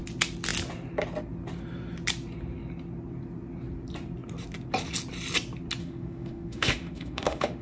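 Snow crab legs being cracked and broken open: an irregular string of sharp shell cracks and snaps, some in quick clusters.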